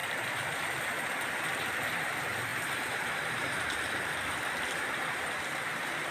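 Heavy rain falling steadily, an even hiss of rain with water streaming off a roof edge.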